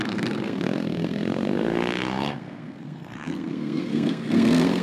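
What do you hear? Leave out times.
Motocross dirt bike engines racing past, revving up and falling back over and over as the riders work the throttle through corners and jumps.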